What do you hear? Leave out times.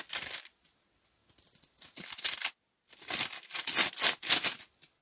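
Snack packaging being torn open and crinkled: bursts of crackling wrapper rustle.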